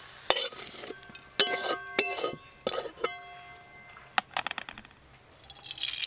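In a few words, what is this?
frying pan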